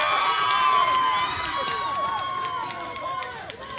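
Several voices of players and spectators calling out and chattering over one another, with one long held shout running through most of it.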